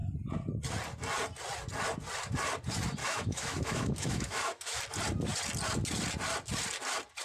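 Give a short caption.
Handsaw cutting through a wooden board: rasping back-and-forth strokes in a steady, quick rhythm.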